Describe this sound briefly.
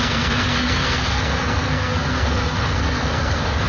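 Combine harvester and the tractor pulling the grain cart beside it running steadily with a heavy diesel rumble as the combine harvests corn and unloads grain.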